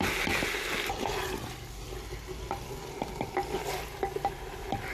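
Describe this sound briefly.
Wooden ladle stirring potatoes and aubergine frying in a clay pot, knocking and scraping against the clay with many sharp clicks over a faint sizzle.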